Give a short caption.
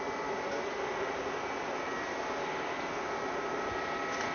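Both electric radiator cooling fans of a K24-swapped Honda CR-V running steadily, switched on by the KPro ECU's forced-fan setting.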